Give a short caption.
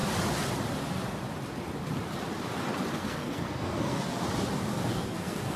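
Ocean waves breaking on a rocky ledge.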